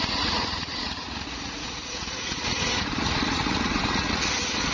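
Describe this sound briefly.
Homemade circular saw bench driven by a belt from a single-cylinder stationary engine, ripping waru (sea hibiscus) wood into battens. The engine runs continuously while the cutting noise swells and eases as boards are fed through the blade.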